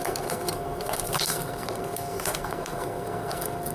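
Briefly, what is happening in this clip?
Scissors snipping through a cardboard mailer package, with irregular bursts of clicks, crinkling and tearing as the packaging is cut and pulled open. A steady faint hum runs underneath.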